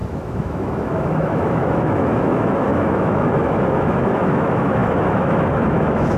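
Airbus A380-841's four Rolls-Royce Trent 900 engines running as the jet rolls out on the runway after touchdown: a deep jet rumble that swells about half a second in and eases slightly near the end.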